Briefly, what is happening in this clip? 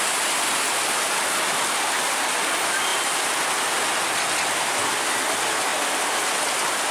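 Heavy rain pouring down: a loud, steady hiss of rain falling on a wet road.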